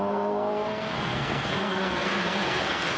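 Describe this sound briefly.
Rally car engines at full throttle as cars pass, the note climbing and dropping again and again through gear changes and braking for corners.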